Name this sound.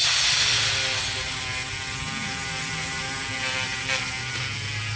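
power sander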